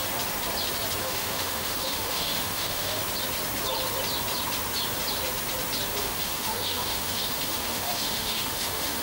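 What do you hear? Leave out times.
Birds chirping in many short, high calls all through, with a dove's low coo now and then, over a faint steady background hum.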